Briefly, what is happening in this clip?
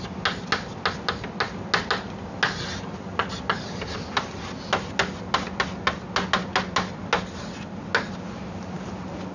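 Chalk tapping and clicking against a chalkboard as equations are written: sharp clicks in quick runs.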